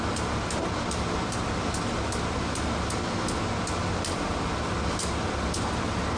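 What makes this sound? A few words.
ticking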